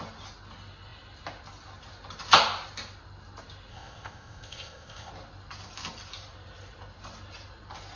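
Kitchen knife cutting prawns on a plastic chopping board: scattered light taps and clicks of the blade on the board, with one sharp loud knock a little under two and a half seconds in. A low steady hum runs underneath.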